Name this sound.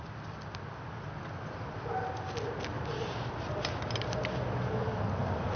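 traffic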